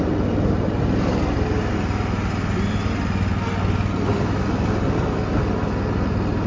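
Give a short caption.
Lawn mower engine running steadily at a constant speed.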